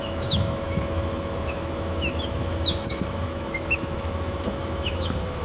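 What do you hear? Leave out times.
Day-old Cochin chicks peeping quietly: scattered short high cheeps, each sliding down in pitch.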